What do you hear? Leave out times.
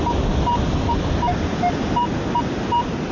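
Minelab Equinox 900 metal detector signalling a target through its speaker as the coil is swept back and forth over it.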